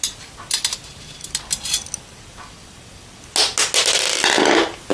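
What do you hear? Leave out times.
Scattered light metallic clicks and clinks of small screws and a screwdriver handled against a steel computer case and hard-drive cage.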